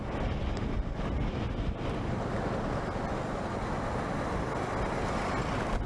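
Wind rushing over the microphone and road noise from a motorcycle riding along at speed. It is a loud, even rush with no clear engine note, and the higher hiss thins out about five and a half seconds in.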